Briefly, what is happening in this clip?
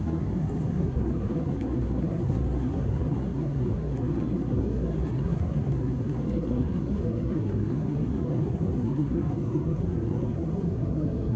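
Airliner cabin noise in flight: a steady, even drone of engine and rushing air, deepest in the low range, with a faint steady hum running through it.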